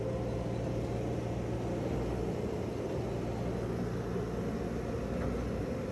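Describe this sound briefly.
Steady diesel engine drone of a volumetric concrete truck and a Reed B50 trailer-mounted concrete pump running together, while the truck's mixing auger feeds fresh concrete into the pump's hopper.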